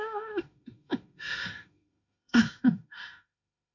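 A woman's voice holds out a spoken greeting, followed by several short, breathy bursts of laughter from call participants, heard over video-call audio.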